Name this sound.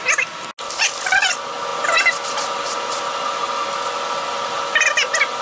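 animal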